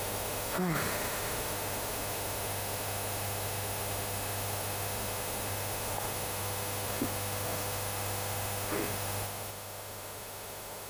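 Steady electrical mains hum with a constant hiss. A short falling voice sound comes about half a second in, and there are a few faint small noises later.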